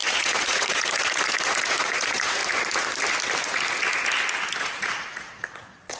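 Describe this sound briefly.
Audience applauding.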